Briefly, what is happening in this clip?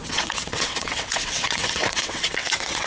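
Thin origami paper crinkling and rustling in a dense run of small, irregular crackles as hands fold and collapse a heavily creased model.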